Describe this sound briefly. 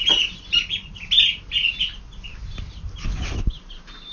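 Baby chicks peeping.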